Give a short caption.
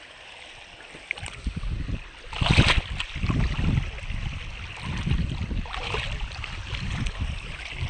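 Shallow seawater sloshing and splashing.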